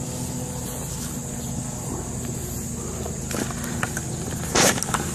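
Steady outdoor background with a low hum, then in the last two seconds a few sharp clicks and a loud brief rustle: handling noise on the camera microphone.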